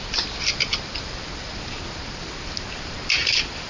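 Small handling noises of craft materials: a few light clicks and crinkles, then a sharper cluster of clicks and rustling about three seconds in.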